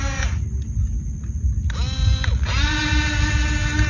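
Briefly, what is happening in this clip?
Electric drive motors and gearboxes of a Huina 1569 RC bulldozer whining as it pushes sand, the pitch rising and falling with the throttle.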